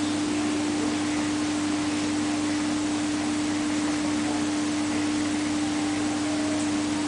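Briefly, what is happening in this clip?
A steady, unchanging mid-pitched electrical hum over a faint hiss.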